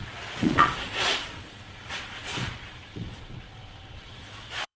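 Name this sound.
hand tool work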